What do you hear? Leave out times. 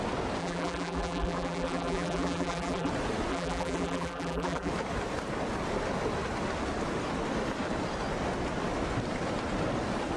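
Loud, steady rushing of water, an even hiss and roar that does not let up.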